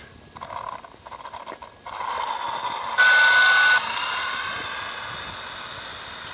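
Traxxas Rustler VXL RC truck's Castle 2200kv brushless motor on a 3S LiPo, spinning up at full throttle on a speed run: a rising electric whine that peaks sharply for under a second, then fades as the truck speeds away.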